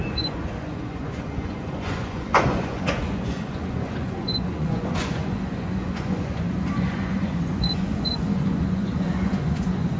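Distant freight train approaching: a steady low hum that grows gradually louder from about halfway through, with a few sharp clicks, the loudest about two seconds in.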